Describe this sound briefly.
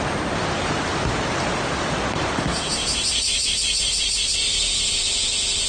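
Steady rushing water noise of the flood with a few sharp knocks.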